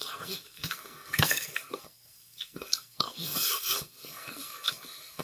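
Close-up chewing of a mouthful of fried rice and stir-fried food: irregular mouth smacks and small clicks, the loudest about a second in.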